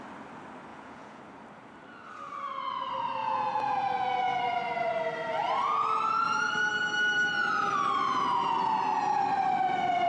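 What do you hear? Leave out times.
Fire engine siren wailing as the truck passes. Each cycle rises quickly to a high note, holds briefly.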